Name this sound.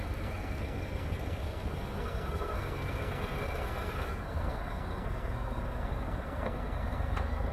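truck engine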